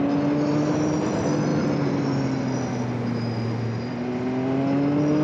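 Motorcycle engine running at road speed under a steady rush of wind; the revs ease down gently, then climb steadily again from about four seconds in.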